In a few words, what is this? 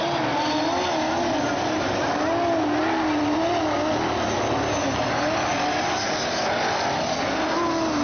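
race car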